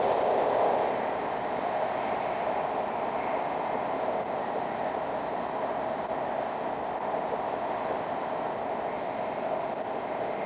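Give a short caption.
Steady running noise of an E5 series Shinkansen heard from inside the passenger car while it runs through a tunnel.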